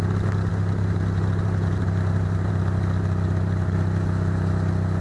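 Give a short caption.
Ducati GT1000's air-cooled L-twin running steadily through Termignoni exhausts while the bike cruises, heard from just above the exhaust pipes.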